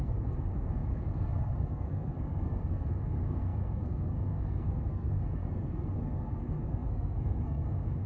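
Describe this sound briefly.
Steady low rumble of road and engine noise inside the cabin of a car cruising along a highway.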